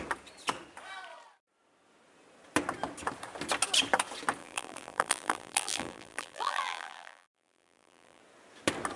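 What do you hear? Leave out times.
Table tennis rallies: the ball clicks in quick succession off bats and table over arena crowd noise.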